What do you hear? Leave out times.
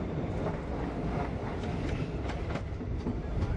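Passenger train running at speed, heard from an open coach doorway: a loud, steady rumble of wheels on rail with the clickety-clack of the wheels over rail joints and points.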